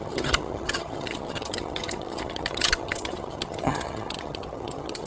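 Clear plastic blister packaging crinkling and clicking as it is handled, in scattered irregular crackles over a low steady hum.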